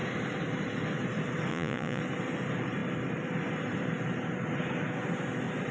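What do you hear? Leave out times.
Steady rushing hiss of compressed air from a sandblasting setup.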